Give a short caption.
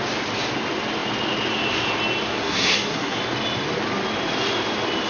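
Steady background noise in a hair salon.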